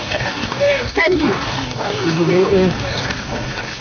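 Water pouring from a pipe spout into a swimming pool, splashing steadily, with people's voices talking over it.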